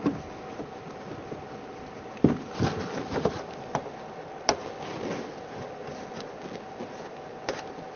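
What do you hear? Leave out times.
Plastic inner fender liner being worked into place by hand: scattered clicks, knocks and scraping of plastic.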